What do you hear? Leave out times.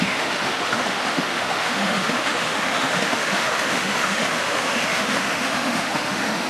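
Shallow rocky river running over small cascades.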